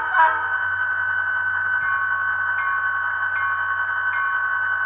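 Sound decoder of an HO-scale EMD SD40-2 model diesel locomotive playing through its onboard speaker: two short horn blasts at the start, the signal for moving forward. From about two seconds in, the bell rings steadily, a strike about every three-quarters of a second. Under both runs the steady sound of the diesel engine.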